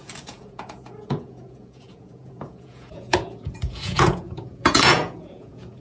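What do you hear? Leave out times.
A few scattered knocks and clinks of kitchen utensils.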